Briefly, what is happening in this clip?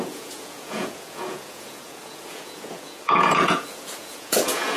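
Cast-iron lathe tailstock being worked loose and lifted off the bed.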